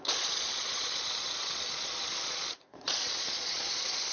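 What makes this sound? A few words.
electric ratchet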